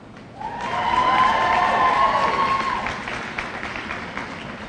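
Audience applauding and cheering: after a second of near quiet the clapping breaks out, a long high cheer rides over it for a couple of seconds, then the applause slowly dies down.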